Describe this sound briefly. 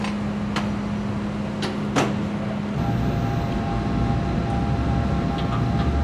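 Transmission assembly-line machinery humming steadily.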